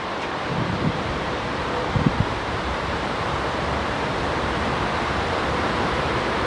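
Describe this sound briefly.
ČD class 460 electric multiple unit running slowly toward the platform, heard as a steady rushing noise that grows gradually louder.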